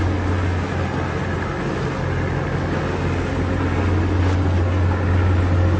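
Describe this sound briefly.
Steady low drone of a coast guard patrol vessel's engines heard from on board, with wind and sea wash over it.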